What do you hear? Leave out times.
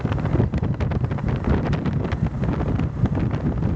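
Wind buffeting the microphone on a moving Yamaha motorcycle, with the engine running steadily underneath.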